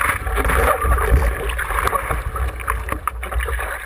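Seawater sloshing and splashing against a surfboard right at the camera on its nose, with scattered drips and slaps on the board and low buffeting rumble on the microphone.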